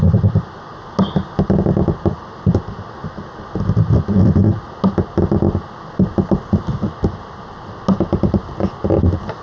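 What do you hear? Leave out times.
Irregular clicking and knocking: scattered sharp clicks, some in quick runs, mixed with soft low thumps.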